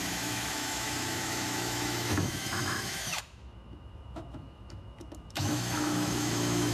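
Cordless drill boring a quarter-inch hole through a fiberglass footwell and the controller's mounting flange. It spins steadily for about four seconds, stops, and starts a second run about two seconds later.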